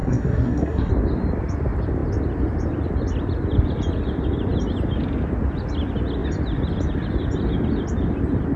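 Small birds chirping over and over, high and quick, above a steady low rumble of outdoor background noise.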